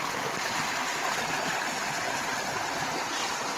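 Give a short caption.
Fast-flowing stream water rushing steadily out of a culvert, a continuous even rush with no pauses.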